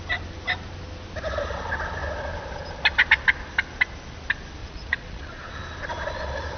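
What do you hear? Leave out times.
Wild turkeys calling.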